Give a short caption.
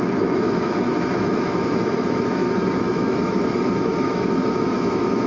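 Reddy Heater R50A kerosene torpedo heater running, its fan and air pump making a steady loud rush with a fixed whine. It runs on without cutting out with its new photocell flame sensor fitted.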